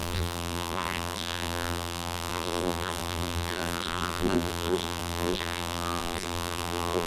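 Silicone spatula stirring thick flour-and-egg batter with sweetcorn kernels in a glass bowl: wet squelching with irregular small clicks, getting busier about halfway through.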